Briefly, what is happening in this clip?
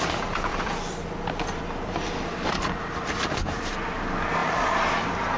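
Camera handling noise: rustling and rubbing against the car's leather seats as the camera is moved around the cabin, with a few sharp clicks and knocks.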